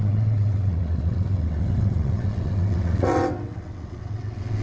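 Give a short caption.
CSX freight train passing close by.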